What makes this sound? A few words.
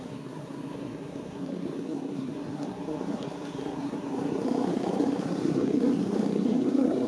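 vehicle engine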